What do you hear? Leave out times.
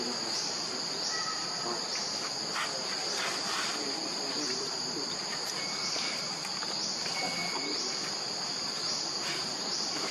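Steady high-pitched insect chorus.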